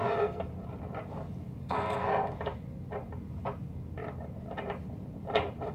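Small rocks being handled and set down in a circle: scattered hard clicks as they knock together or on a surface, with a couple of short scraping rustles, over a steady low room hum.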